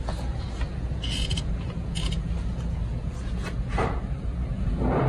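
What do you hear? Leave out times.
Spring-loaded charger clamps being clipped onto a 12 V lead-acid battery's terminals: a few faint clicks and rattles over a low steady hum.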